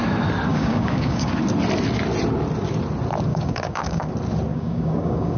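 Dry leaves and grass crunching and rustling as garden foliage is handled and pushed aside, with several sharp crackles in the middle.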